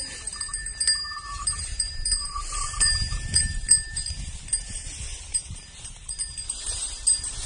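Wind rumbling on the microphone in an open field, with repeated faint high tinkling chirps and two short tones early on.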